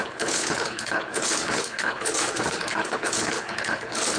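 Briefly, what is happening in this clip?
Glass marbles rolling down plastic and wooden marble-run tracks and clicking against each other as they drop into place in columns between metal tubes. A few scattered clicks.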